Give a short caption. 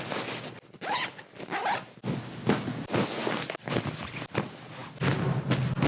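Zippers being pulled and nylon fabric rustling as clothes are packed into zippered packing cubes and a hard-shell suitcase, with many short scratchy strokes in quick succession.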